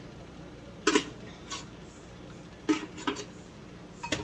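A utensil tapping and scraping inside a nearly empty grape jelly jar to get the last of the jelly out: about six light, irregular clicks, roughly a second apart.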